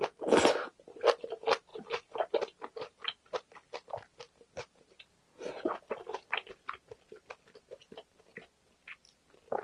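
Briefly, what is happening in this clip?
A person chewing a mouthful of braised kimchi with pork belly and tofu.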